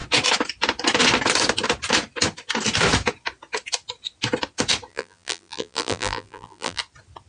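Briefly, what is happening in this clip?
Irregular clicks, taps and rattles of plastic parts being handled and worked loose inside the opened mechanism of a Samsung 3-disc changer, with a few sharper clacks.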